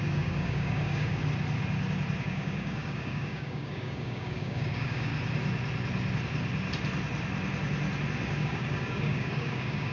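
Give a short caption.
MAN NL222 city bus's diesel engine droning under way, heard from inside the passenger cabin.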